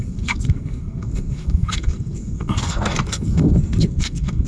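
Scattered light taps and rustles of a nylon fishing handline being hauled in hand over hand in a small wooden outrigger boat, over a low rumble of wind and water, with a louder scraping, rustling stretch about two and a half seconds in.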